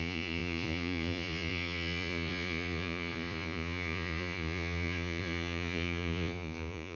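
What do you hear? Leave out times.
Diesel dump truck engines running.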